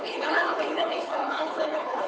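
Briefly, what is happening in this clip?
Chatter of several people talking at once, a steady babble of voices with no single clear speaker.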